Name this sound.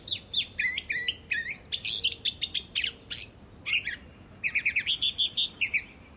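songbird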